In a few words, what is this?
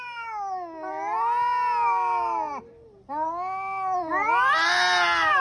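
kitten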